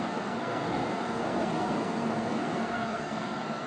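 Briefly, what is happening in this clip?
Electric commuter trains passing on the tracks below.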